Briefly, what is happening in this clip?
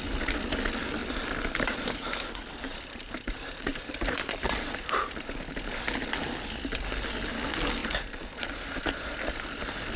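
Diamondback Release 3 mountain bike rolling over dirt singletrack: tyre noise, drivetrain and frame rattle, and a steady low rumble.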